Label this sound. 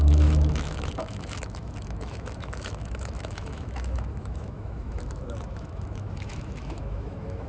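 city ambience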